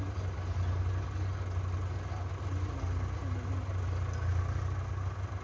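JCB backhoe loader's diesel engine idling steadily with a low hum.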